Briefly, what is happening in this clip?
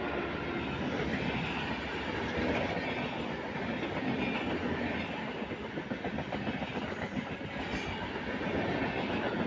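WAP-4 electric locomotive and its LHB coaches passing at high speed.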